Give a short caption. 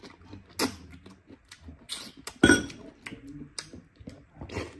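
Close-miked wet chewing, lip-smacking and slurping as a man bites and sucks tendon and meat from a saucy, spicy sheep leg. Irregular sharp mouth smacks.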